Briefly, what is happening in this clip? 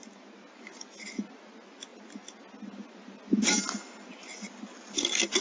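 About a dozen sharp clicks and knocks, spaced irregularly, from a .22 air rifle and its night-vision scope being handled.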